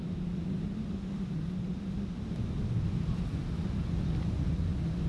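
Wind buffeting the microphone: a steady low rumble, a little louder in the second half.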